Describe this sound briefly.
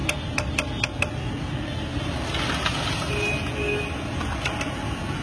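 Steady street traffic noise, with scattered sharp clicks and rattles of crisp fried potato chips being tipped into a steel bowl.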